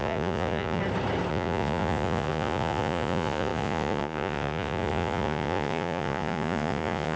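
Car engine and road noise heard from inside a moving car, loud and steady.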